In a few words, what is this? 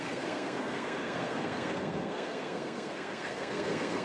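freight train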